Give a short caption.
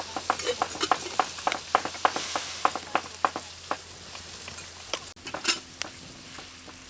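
Dried red chillies frying in a metal wok, stirred and scraped with a metal spatula: quick clicks and scrapes of metal on metal over a sizzle.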